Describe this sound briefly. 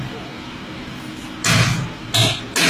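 Plastic chess pieces being set down sharply on the board, about a dozen knocks in quick succession, several in close pairs.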